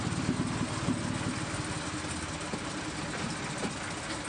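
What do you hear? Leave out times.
Small narrow-gauge diesel locomotive's engine running with a rapid, steady low beat as it moves slowly toward and past the listener.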